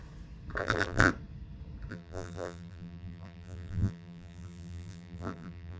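Soft rustling and scuffing of a cat rubbing its head and cheeks against a plush toy mouse on a wooden floor, loudest in a couple of quick rustles about a second in, with a soft knock about four seconds in.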